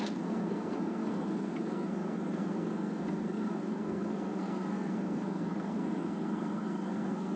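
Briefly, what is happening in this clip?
Cruiser motorcycle riding at a steady road speed: the engine runs with an even, unchanging drone, mixed with a steady hiss of tyres on the wet road.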